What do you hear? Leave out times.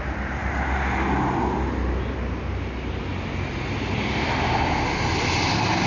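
Road traffic: cars passing along the avenue over a steady low hum.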